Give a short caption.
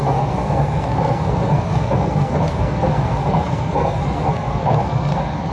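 Nankai 50000 series Rapi:t electric train running at speed, heard inside the passenger cabin: a steady low rumble of wheels on rail with a few faint, irregular clicks from the track.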